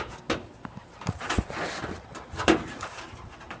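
Goats' hooves giving a few scattered knocks and taps on the body of a Willys CJ-2A Jeep as they shift about on it, with a soft rustle of mesquite leaves as a goat pulls at the branches.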